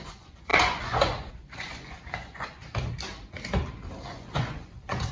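Pokémon cards and booster packs being handled on a table: scattered rustling and light taps, with one sharper knock about half a second in.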